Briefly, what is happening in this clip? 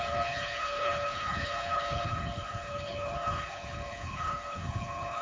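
Outdoor tornado warning sirens sounding a steady, held wail of several tones at once, over low wind rumble on the microphone.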